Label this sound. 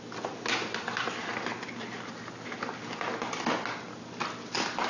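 paper bag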